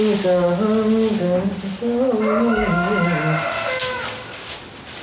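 A rooster crows once for about two seconds, partway through, over a low wavering human voice humming a tune. There is a sharp click about four seconds in.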